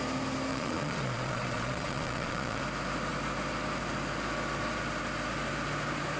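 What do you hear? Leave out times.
A 6.0-litre L98 V8 with a 6L80 six-speed automatic, fitted in a Toyota 80 series Land Cruiser, running through a power run on a chassis dyno.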